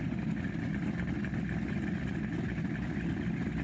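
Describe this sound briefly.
Triple supercharged engines of a 43-foot Scarab powerboat idling steadily during a warm-up, their exhaust discharging through the water at the transom.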